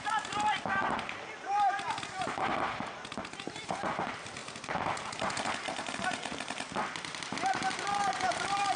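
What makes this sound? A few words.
paintball marker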